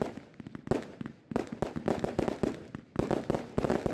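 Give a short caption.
Aerial fireworks going off in quick volleys of bangs and crackle, in waves with brief lulls between them.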